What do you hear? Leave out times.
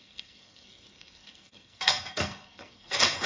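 Cutlets sizzling steadily in a frying pan, with a few light clinks of dishes.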